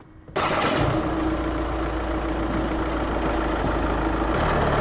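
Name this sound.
car engine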